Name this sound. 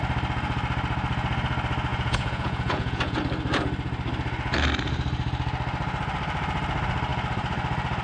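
sawmill engine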